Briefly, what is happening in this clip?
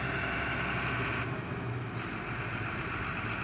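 Engine idling steadily, its low hum and higher whine shifting in pitch a few times.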